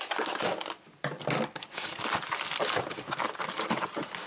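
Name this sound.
plastic packaging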